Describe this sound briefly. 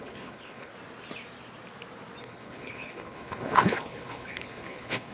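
Fibrous coconut husk being torn apart by hand.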